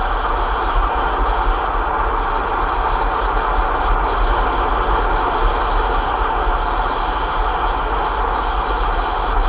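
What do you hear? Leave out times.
Steady wind buffeting on the microphone of a moving vehicle, a deep rumble mixed with even road and tyre noise. There are no separate events.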